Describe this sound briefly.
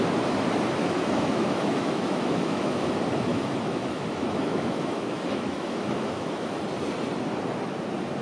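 Mediterranean sea waves breaking on rocks: a continuous rush of surf that swells and eases with each wave as it crashes and drains off the rocks.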